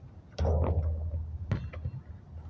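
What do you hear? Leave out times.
A basketball bouncing on an outdoor court: about seven sharp bounces at uneven spacing.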